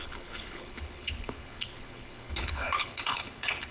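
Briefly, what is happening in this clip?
Metal spoon clinking and scraping against a stainless steel rice bowl and a stew pot.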